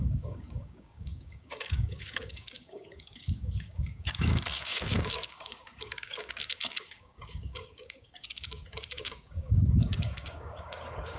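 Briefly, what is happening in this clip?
European goldfinches feeding at close range on sunflower seeds: small clicks and cracks from husks and seeds being handled. Three bursts of rasping rustle break in.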